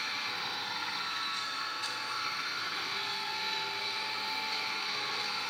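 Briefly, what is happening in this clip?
Steady mechanical hum and whine of a running machine.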